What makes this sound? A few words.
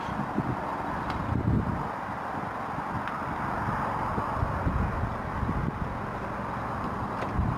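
car bonnet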